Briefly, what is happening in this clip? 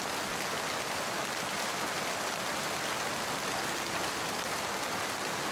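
Steady rain falling, an even hiss of many small drops with no pauses or changes.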